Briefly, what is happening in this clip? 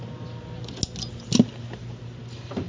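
Pliers and hand tools clicking and clinking against the steel springs and hold-down hardware of a rear drum brake, a handful of sharp metallic clicks with pauses between.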